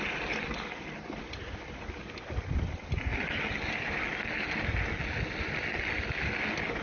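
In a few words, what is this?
wind noise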